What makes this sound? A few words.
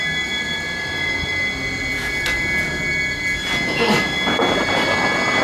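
sound effect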